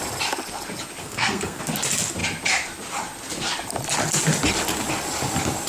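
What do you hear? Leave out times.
A dog moving about, with irregular short scuffles and knocks.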